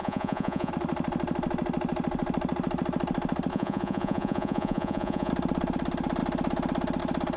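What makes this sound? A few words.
stationary engine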